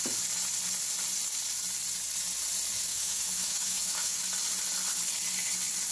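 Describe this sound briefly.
Hot bacon grease sizzling steadily in a frying pan, an even hiss throughout.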